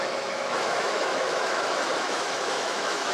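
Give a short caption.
Belt-driven wood drilling machine running, its electric motor and belts giving a steady hum.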